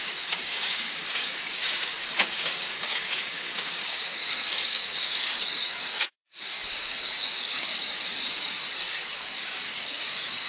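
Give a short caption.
Steady high-pitched drone of night insects over a soft hiss.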